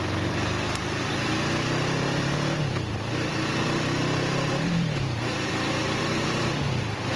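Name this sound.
motorcycle engine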